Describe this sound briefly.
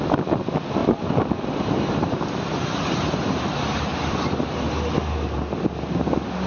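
Motorcycle ride through city traffic: the engine runs steadily under wind noise on the microphone, with passing traffic.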